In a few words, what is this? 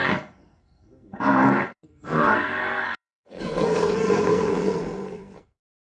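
lion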